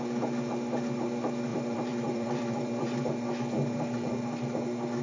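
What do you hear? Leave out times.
Electric potter's wheel running with a steady motor hum while clay is thrown on it, with a few faint ticks over it.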